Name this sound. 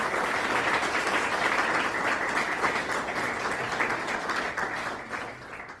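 audience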